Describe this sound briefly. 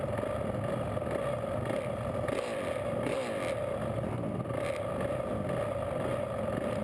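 Honda CRF450 flat-track motorcycle's single-cylinder four-stroke engine idling steadily, heard through a helmet-mounted camera.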